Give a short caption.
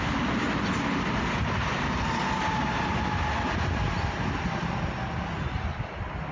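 Seibu Haijima Line electric commuter train running past along the track, its noise slowly fading as it moves away.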